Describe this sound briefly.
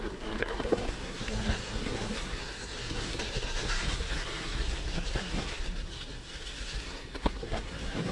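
Kona Rove LTD gravel bike riding over a rough, stony dirt track: its 43 mm Panaracer GravelKing tyres crunch and rumble over loose rocks, with constant irregular clicks and knocks from the bike jolting over stones, over a steady low rumble.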